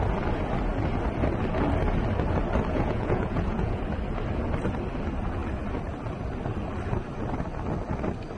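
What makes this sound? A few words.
wind noise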